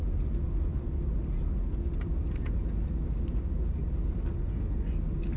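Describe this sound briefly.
Cabin noise of an Airbus A320 rolling out after landing, heard from inside the cabin over the wing: a steady, heavy low rumble of the engines and the wheels on the runway and taxiway, with a faint steady hum.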